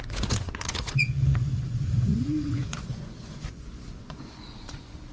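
Plastic bag crinkling for about the first second, then the low rumble and creaking of a cast-iron hand-cranked noodle roller pressing dough into a sheet.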